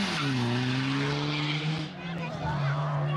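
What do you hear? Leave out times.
Suzuki Swift rally car's engine accelerating hard out of a corner.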